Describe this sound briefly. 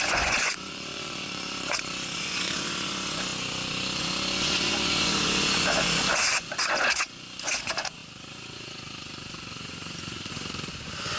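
Dirt bike engine running under the rider, revving up and down as it works over rough ground.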